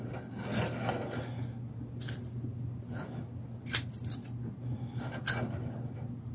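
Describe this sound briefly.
Very crispy dehydrated hot peppers crackling and rustling as they are dropped and pressed by hand into the cup of a blade coffee grinder: scattered sharp crackles and clicks.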